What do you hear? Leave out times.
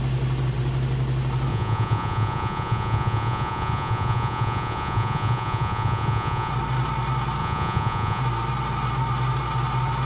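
Bench grinder motor running with a steady hum.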